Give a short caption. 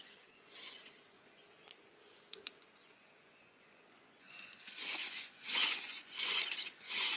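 Primitive pump drill's point grinding into a small piece of shell on a flat stone.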